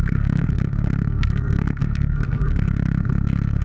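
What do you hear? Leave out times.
ATV engine running steadily as the machine moves over a rough trail, with frequent rattling and knocks from the vehicle jolting over loose rock.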